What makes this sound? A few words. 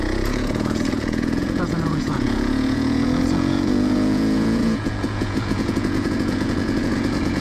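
dirt bike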